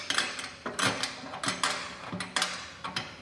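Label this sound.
metal bracket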